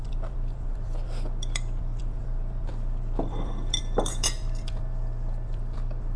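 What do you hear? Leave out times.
Metal chopsticks clicking and scraping against a ceramic plate as the last bits of salad are picked up.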